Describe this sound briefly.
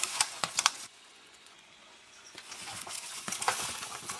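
Steady crackling and rustling of dry twigs and brush in thick timber, full of small sharp snaps.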